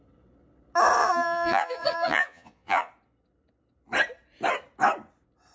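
A rubber chicken toy is squeezed into one long, loud squawk of steady pitch about half a second in. A miniature dachshund then barks at it in several short barks.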